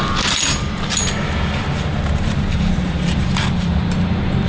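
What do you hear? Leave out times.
A few sharp metallic knocks and clinks.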